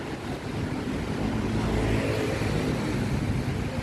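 Road traffic passing along a city street, with one vehicle's engine swelling as it passes close, loudest about halfway through, then fading.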